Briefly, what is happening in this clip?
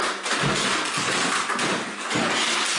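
Household movement sounds: a door, footsteps, rustling and objects being handled.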